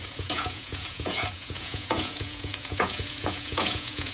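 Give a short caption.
Cubed potatoes sizzling as they go into hot oil in a kadhai and are stirred, with a spatula scraping and clicking against the pan now and then.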